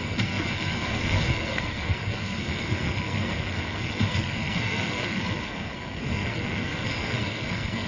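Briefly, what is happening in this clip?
Steady rush of wind and water around a Wharram Tiki 38 catamaran sailing through choppy, whitecapped sea, with wind buffeting the microphone.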